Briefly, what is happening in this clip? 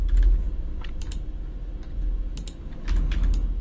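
Computer keyboard keys and mouse buttons clicking in short, irregular taps as shortcuts are entered: scattered single clicks and quick pairs over a faint low hum.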